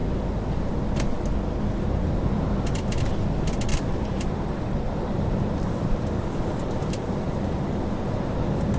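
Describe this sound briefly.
HGV truck's diesel engine running with road noise while driving, a steady low rumble, with a few short clicks here and there.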